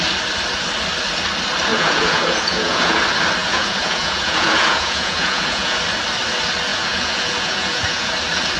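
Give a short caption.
Water running from a faucet into a stainless-steel sink as hands are washed under the stream, steady throughout, with a few brief louder moments.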